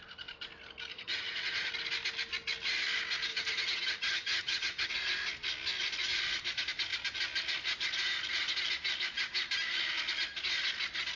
Stourpaine, Dorset, UK - Guinea Fowl roosting for the night
Recorded on a Fostex FR-2LE Field Memory Recorder using a Audio Technica AT815ST and Rycote Softie.
Blandford Forum, Dorset, UK